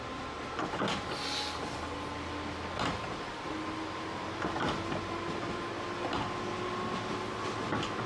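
JR East 205 series 600 subseries electric train running and gathering speed: its wheels clack over the rail joints at a quickening beat, and a faint whine slowly rises in pitch beneath the running noise.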